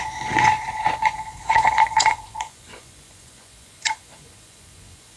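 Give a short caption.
Metal spoon scraping and clinking against a ceramic soup bowl while scooping.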